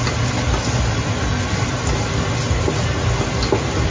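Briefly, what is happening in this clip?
Garlic and onion sizzling in hot oil in a metal pot, stirred with a wooden spatula that scrapes and now and then taps the pot with short sharp clicks.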